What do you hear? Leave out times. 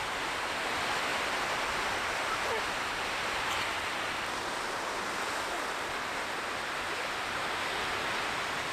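Small waves breaking and washing up a sandy beach: a steady, even hiss of surf.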